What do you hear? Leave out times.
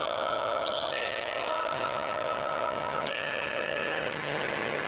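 Futsal ball being kicked and bouncing on a wooden sports-hall floor amid indistinct players' voices, all echoing in the large hall.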